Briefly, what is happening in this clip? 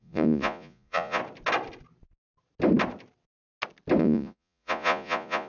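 Sonified earthquake recordings, seismometer signals sped up into the audible range.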